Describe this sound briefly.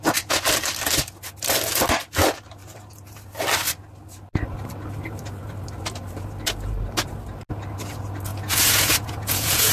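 Spatula scraping thick cake batter out of a mixing bowl and spreading it in a cake tin, in short clusters of soft scraping strokes.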